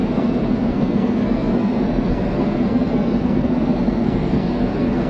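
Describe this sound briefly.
Ship's machinery droning steadily in an enclosed vehicle deck: a low hum with an even hiss above it, with no distinct knocks or changes.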